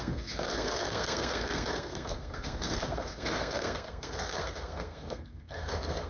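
Clear plastic packaging bag crinkling as it is gripped and pulled at to open it. The crackle is irregular and louder in the first few seconds, then fainter.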